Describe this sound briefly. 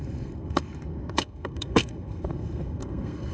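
A hatchet splitting a stick of firewood into kindling on a wooden chopping block: about seven sharp, irregular chops, wood cracking apart, over a steady low rumble.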